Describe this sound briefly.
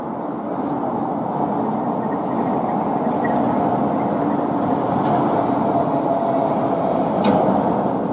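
Steady hum of distant road traffic.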